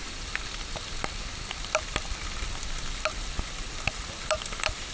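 Raindrops hitting close by: about ten sharp ticks at irregular intervals, the loudest a little after four seconds in, over a faint hiss.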